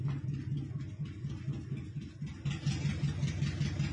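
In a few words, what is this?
motorcycle engine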